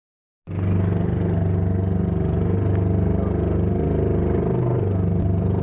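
A small boat's engine running steadily under way, a loud, even low-pitched drone with a fast regular pulse. It cuts in suddenly under a second in.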